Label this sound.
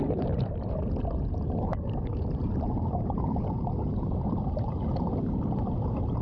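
water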